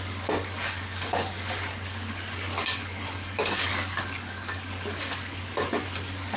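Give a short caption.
A wooden spoon stirring shrimp, corn and potatoes in sauce in a sizzling stainless steel pot.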